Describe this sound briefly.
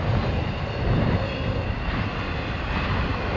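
Double-stack intermodal container cars of a freight train rolling past, a steady noise of steel wheels on rail.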